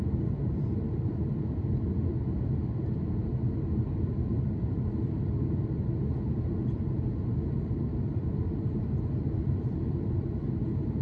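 Jet airliner cabin noise in flight, heard from a window seat: a steady low rumble of engines and rushing airflow with no change.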